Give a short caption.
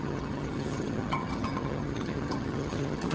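Hands assembling a sub on a counter: a few knocks and clinks of handling a metal bowl and utensils.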